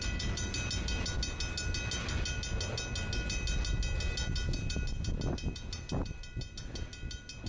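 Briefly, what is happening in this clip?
A freight train of loaded centerbeam lumber flatcars and boxcars rolling through a grade crossing: a steady low rumble of steel wheels.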